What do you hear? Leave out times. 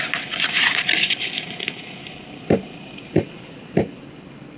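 A paper pattern rustling and sliding over leather as it is lined up, with small taps and clicks.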